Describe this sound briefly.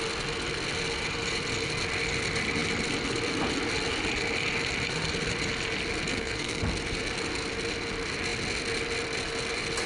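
H0m model train running on its track, heard from a camera riding on one of its wagons: a steady mechanical whirr and rattle of wheels and gearing with a few clicks.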